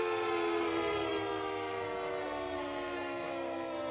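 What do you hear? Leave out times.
Federal Signal Thunderbolt 1000T rotating horn siren, 4/5 port, sounding a loud, steady two-note chord.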